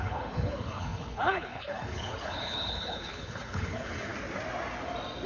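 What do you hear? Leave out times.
A basketball bouncing on a hardwood gym floor during play, in a large echoing hall.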